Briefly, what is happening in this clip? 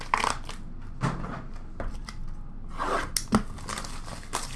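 A trading card pack wrapper being torn open and crinkled, with cards and cardboard box packaging handled.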